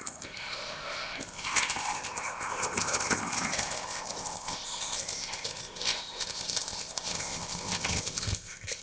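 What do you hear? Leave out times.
Freshly lit wood fire crackling, still in flames and not yet burned down to coals.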